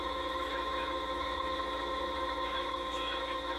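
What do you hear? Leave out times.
Knee-type milling machine running, its spindle driving a face-milling cutter across a cast-iron machine part: a steady mechanical hum with several fixed tones.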